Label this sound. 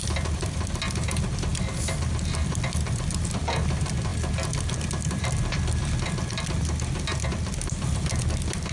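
wood fire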